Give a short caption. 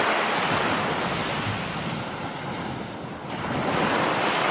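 Small waves washing up on a sandy beach.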